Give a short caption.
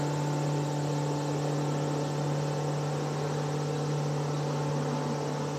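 Engine of a river sightseeing boat running at a steady cruise.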